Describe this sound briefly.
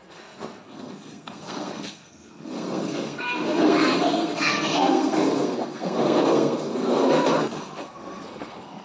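Children playing on plastic ride-on swing cars.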